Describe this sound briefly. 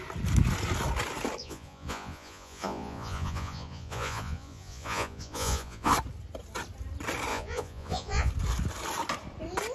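Steel plastering trowels scraping and smoothing wet cement render onto a brick wall, irregular scrapes with occasional taps as mortar is scooped from the pans.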